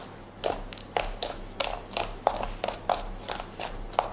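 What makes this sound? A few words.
slime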